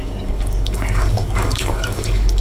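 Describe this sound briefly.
Close-miked wet chewing of a mouthful of fish curry and rice.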